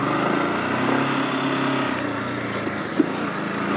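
Yamaha R15 motorcycle's single-cylinder engine pulling under acceleration while riding, its pitch rising over the first second and then holding steady. A short click sounds about three seconds in.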